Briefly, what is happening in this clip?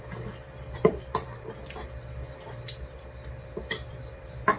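Metal spoon clinking and scraping against a ceramic rice bowl.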